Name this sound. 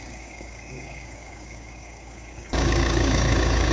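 car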